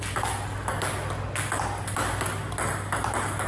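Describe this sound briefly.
Table tennis ball hits.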